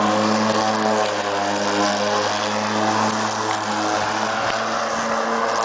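Cordless battery-electric lawnmower, fitted with a solar panel, running under load as it is pushed through tall grass: a steady motor-and-blade hum whose pitch wavers a little as the blade bites into the grass.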